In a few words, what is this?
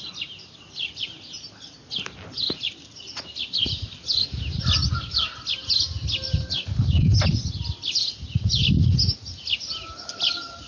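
bird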